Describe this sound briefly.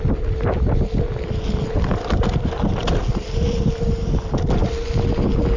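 A Onewheel electric board ridden along a dirt trail: wind buffets the microphone, the hub motor gives a steady whine that rises slightly now and then, and frequent knocks come from bumps in the ride.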